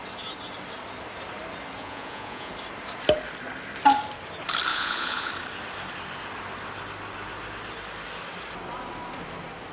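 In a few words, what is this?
siren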